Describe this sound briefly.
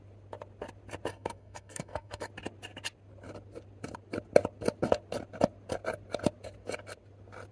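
Pressed eyeshadow and blush powder being scraped and crushed in a makeup palette with a metal tool.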